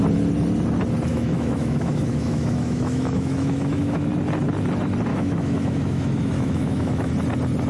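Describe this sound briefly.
Motorcycle engine running on the move, a steady, loud drone.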